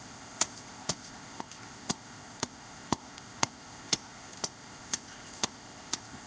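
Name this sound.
hand tamper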